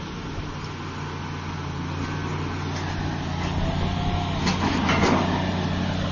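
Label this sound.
piling rig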